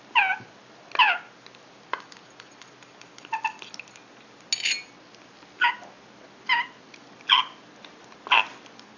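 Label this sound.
parrot chick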